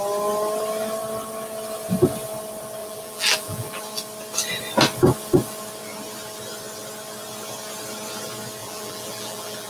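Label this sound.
hum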